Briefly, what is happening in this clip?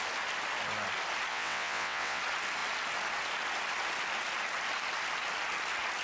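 A studio audience applauding: many hands clapping in a dense, even patter that holds steady throughout.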